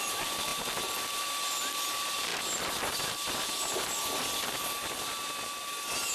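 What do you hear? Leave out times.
Outdoor thunderstorm sound sped up twenty times.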